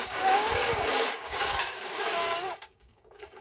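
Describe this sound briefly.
Maize kernels rattling and scraping inside a lidded sheet-metal roasting box as it is shaken over a wood fire.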